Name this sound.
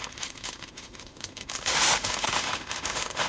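plastic bag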